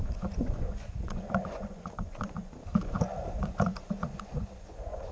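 Footsteps in snow at a walking pace, a short knock roughly twice a second over a low rumble.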